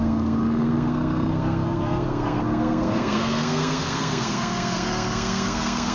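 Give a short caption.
Pickup truck's V8 at full throttle in a roll race, heard from inside the cab: the engine pitch climbs and falls back at each upshift.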